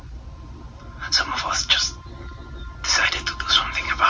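Two short bursts of quiet, breathy voice, one about a second in and one near the end, over a low steady rumble.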